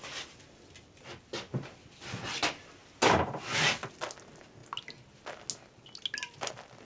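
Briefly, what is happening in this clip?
Handling of freshly baked flatbread: soft pats and taps on the stove top.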